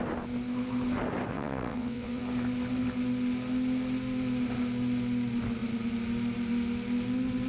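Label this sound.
drone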